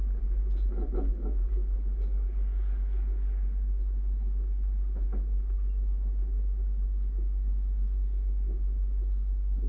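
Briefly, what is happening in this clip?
Steady low rumble of a moving SNCF Bombardier electric multiple unit, heard from inside the carriage, with three louder knocks spread through it.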